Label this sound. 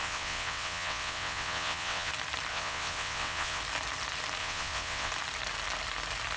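frying pan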